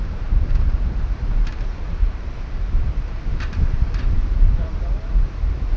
audresseles, strassenlaterne im wind
mittags, strassenlaterne im konstanten starkwind
fieldrecordings international:
social ambiences, topographic fieldrecordings